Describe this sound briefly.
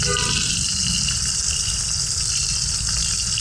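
Fish frying in hot oil in a wok, a steady sizzle throughout.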